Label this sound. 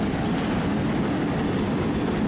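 freight train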